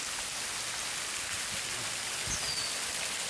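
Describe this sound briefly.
Steady hiss and patter of fountain jets splashing into a swimming pool.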